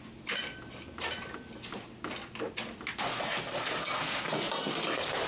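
Clatter of hard household objects being handled and set down: a run of knocks and clicks, with a short metallic clink that rings briefly about half a second in.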